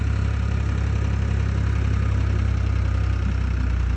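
Diesel farm tractor engine running steadily under load, pulling a puddler through a flooded paddy field to churn the soil into mud (kaddu) for rice transplanting.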